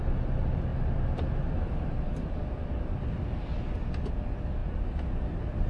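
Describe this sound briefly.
Volvo FH truck's diesel engine and tyres on a wet road, heard inside the cab: a steady low drone with a hiss of spray.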